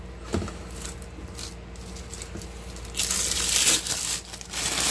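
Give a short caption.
Paper food wrappers and a paper fry pouch crinkling and rustling as fried chicken and fries are handled by a plastic-gloved hand.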